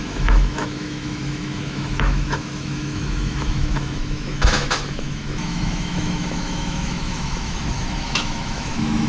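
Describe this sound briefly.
Knife and fork clicking and knocking on a plastic cutting board and plate as pickles are sliced and sprats are laid on bread: a few sharp, scattered clicks.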